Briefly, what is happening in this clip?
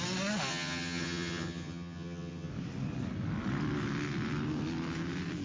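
Motor vehicle engines running, their pitch rising and falling several times as they rev.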